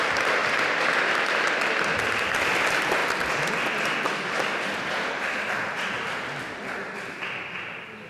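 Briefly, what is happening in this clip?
Audience applauding: the clapping breaks out all at once, holds steady.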